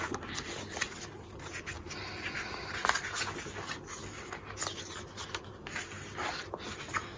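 Photobook pages being turned and handled: faint paper rustling with a few soft flicks and scrapes.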